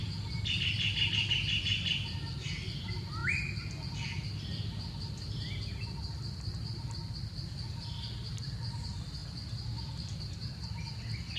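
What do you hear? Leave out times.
Wild birds calling over a steady high insect drone.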